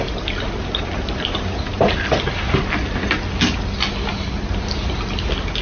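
Close-up eating sounds: scattered wet clicks and smacks from chewing corn on the cob and peeling a boiled shrimp by hand, over a low steady hum. The sharpest click comes a little over one and a half seconds in.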